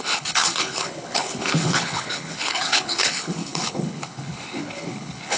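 Small craft scissors snipping through white card while fussy cutting out stamped images: a handful of sharp snips, the loudest just under half a second in and just past two and a half seconds in, with paper rustling as the piece is turned.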